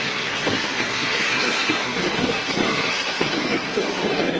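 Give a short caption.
Airbus A220-300's Pratt & Whitney PW1500G geared turbofans running at taxi power as the jet rolls past.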